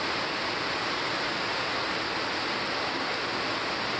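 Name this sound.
rain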